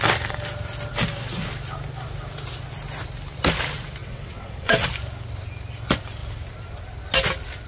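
A blade chopping with sharp, irregular strikes: two light hits early, then five harder blows about a second apart.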